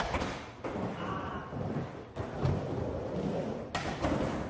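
Skateboard wheels rolling on a wooden ramp, broken by several sharp clacks and thuds as the board slaps down and strikes the ramp.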